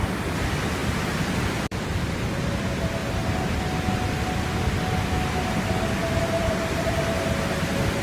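Steady rushing water, an even hiss, broken by a momentary gap about two seconds in.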